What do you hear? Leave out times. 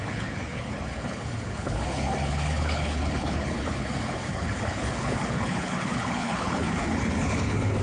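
Road traffic: cars passing one after another along a town street, each rising and fading away, over steady outdoor background noise.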